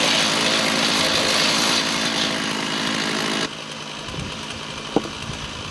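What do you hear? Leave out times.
Chainsaw on a Norwood PortaMill chainsaw mill, its engine dropping in pitch as it slows.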